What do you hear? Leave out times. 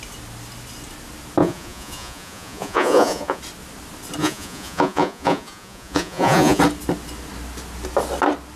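Knocks, clicks and scrapes of a metal butane refill can and a brass lighter insert being handled on a tabletop: a single sharp knock.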